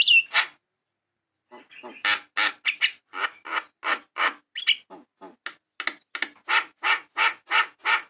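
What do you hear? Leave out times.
Javan myna (jalak kebo) calling.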